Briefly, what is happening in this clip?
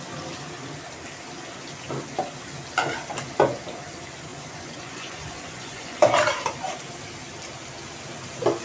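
Minced meat frying in ghee in a pan with a steady sizzle.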